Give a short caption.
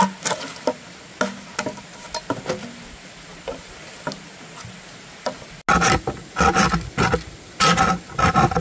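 Hand saw cutting a bamboo pole in quick repeated strokes, in three spells.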